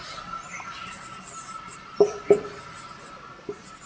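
Marker pen writing on a whiteboard, with two sharp taps a little over two seconds in and a lighter one near the end. A faint steady high tone runs underneath.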